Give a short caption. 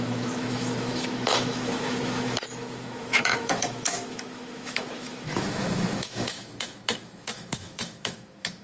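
Hand hammer striking metal: a few separate blows.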